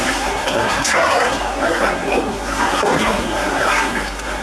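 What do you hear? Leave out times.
Water sloshing and splashing irregularly as a person wades through waist-deep water.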